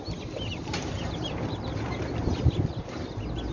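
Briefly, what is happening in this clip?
A brood of young chicks and ducklings peeping: many short, high chirps overlapping throughout, over a low rumble.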